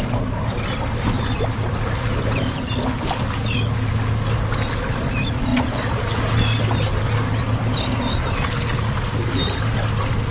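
Wind and choppy water around a bay boat, with a steady low hum. Scattered short calls of feeding seabirds sound overhead.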